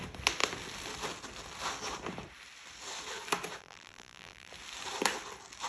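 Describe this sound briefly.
Thin plastic sheet crinkling and rustling in irregular handling noises as a wool art batt is rolled up in it off the drum of a drum carder, with a few louder sharp crackles scattered through.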